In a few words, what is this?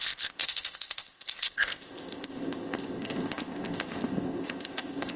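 hammer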